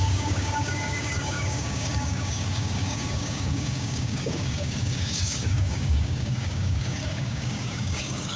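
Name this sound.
freight train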